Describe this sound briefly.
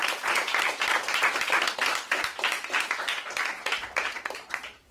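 A group of people applauding.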